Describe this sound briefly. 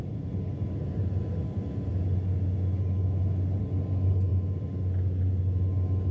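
Cabin noise inside a Saab 340B+ turboprop airliner on approach to land: the propellers make a steady, loud low drone, with engine hum above it and a faint high steady tone.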